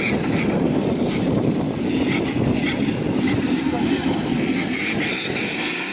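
Off-road buggy's engine running hard under load as it climbs out of a mud pit, a dense mechanical noise with clattering clicks; near the end the engine settles into a steady pitched drone.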